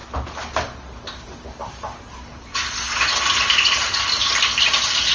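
Hash browns laid into a frying pan of hot olive oil, which starts to sizzle suddenly about three seconds in and keeps sizzling steadily. Before that there are a few faint clicks as the hash browns are handled.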